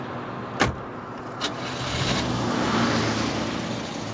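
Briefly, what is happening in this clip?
Cars passing at speed on a motorway: several rushing pass-bys over a steady low engine drone.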